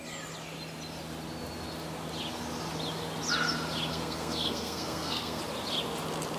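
Birds chirping in quick, short notes over a steady low hum, the whole fading in during the first few seconds.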